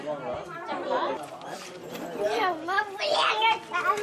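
A group of people talking at once, adults and children, with a higher, louder voice rising above the rest about three seconds in.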